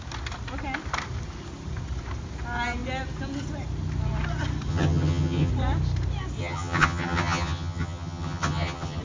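Indistinct voices talking in snatches over a steady low rumble, with a few light knocks.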